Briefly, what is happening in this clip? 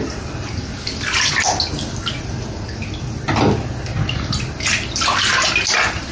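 A hand swishing and splashing through bathwater in a tub, in several separate short swishes.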